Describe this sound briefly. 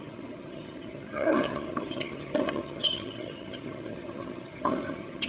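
Tennis ball struck by rackets and bouncing on a hard court.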